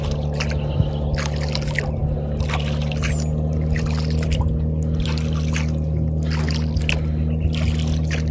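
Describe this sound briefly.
Small tin boat moving over calm water.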